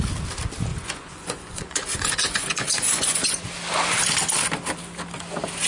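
A glass pane being slid into the channels of lead came on a wooden bench: glass scraping and rubbing against the lead, with dull knocks at first and scattered light clicks, and a longer rasping rub about four seconds in.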